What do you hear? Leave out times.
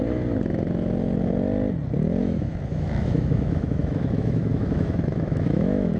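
Dirt bike engine revving hard and easing off over and over as the rider accelerates and brakes along a rough dirt track.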